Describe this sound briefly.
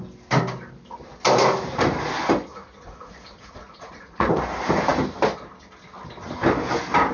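Plastic fodder trays being handled on wooden shelf racks: irregular clunks, knocks and scrapes of plastic against wood, with some water splashing.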